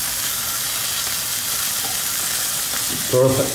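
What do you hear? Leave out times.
Chicken breast pieces sizzling steadily in hot oil in a frying pan, crisping and browning, with a few light taps as the pieces are turned over with a wooden utensil.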